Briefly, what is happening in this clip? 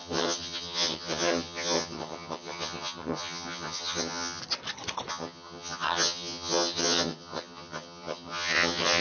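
A person eating close to the microphone: dense, irregular wet chewing and mouth noises.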